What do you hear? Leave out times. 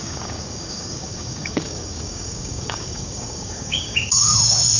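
Forest insects droning steadily on a high pitch, with a few faint clicks.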